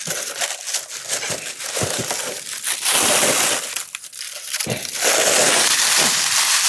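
Thin plastic wrapping crinkling and rustling as a statue is pulled out of it. There are light clicks and scrapes at first, then louder crinkling about two and a half seconds in and again from about four and a half seconds in.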